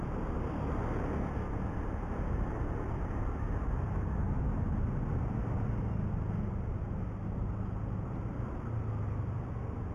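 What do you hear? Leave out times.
Motorcycle running along in traffic, a steady engine and road noise.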